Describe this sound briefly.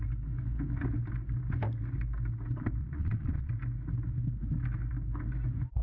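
Rushing wind and water noise on a camera mounted low inside a surf boat, heavy rumble with scattered short knocks, changing abruptly a few times.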